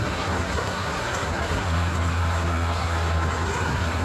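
Steady rush of a shallow river flowing past, with a low rumble underneath and scattered faint high-pitched ticks.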